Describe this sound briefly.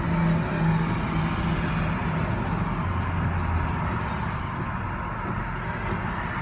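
Steady road-traffic and engine noise heard from inside a car's cabin, with low engine hums coming and going as vehicles move nearby.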